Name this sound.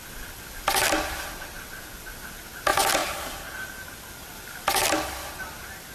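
clicking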